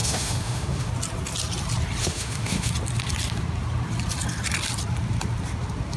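Leafy ground cover rustling and crackling as a Jack Russell puppy scrambles through it while being rubbed and played with by hand, with a few sharp clicks scattered through.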